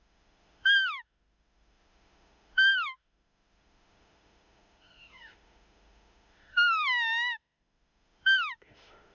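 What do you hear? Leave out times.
Elk mews.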